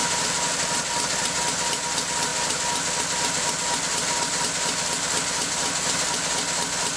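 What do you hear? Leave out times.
Vintage Indian motorcycle's V-twin engine running steadily on its stand.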